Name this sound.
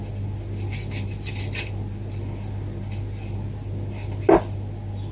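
soap bar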